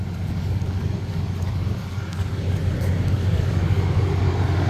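Diesel locomotive of a standing passenger train idling, a steady low hum.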